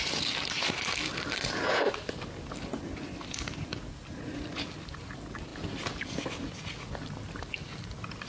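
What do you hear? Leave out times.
Close-miked raw red prawn being pulled apart and peeled by hands in plastic gloves, the shell crackling and clicking.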